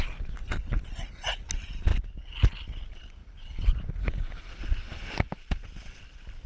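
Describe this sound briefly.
Cocker spaniel nosing at a camera lying in the sand, making a run of sharp knocks and scrapes on and around it, over a low rumble of wind on the microphone.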